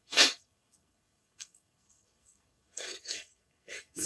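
A woman's single sharp, loud burst of breath through the nose, her hand at her face, about half a second in. Near the end come two softer breaths.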